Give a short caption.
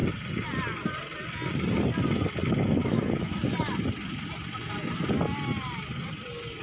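Outrigger fishing boat's engine running steadily, with voices faintly heard over it; the noise dips briefly a few times.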